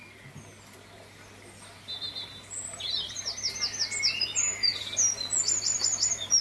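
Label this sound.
bird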